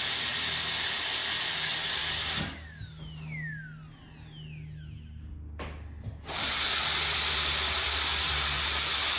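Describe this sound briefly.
High-speed dental drill with a diamond burr running with a steady hiss and a faint high whine as it cuts through a canary's metal leg band.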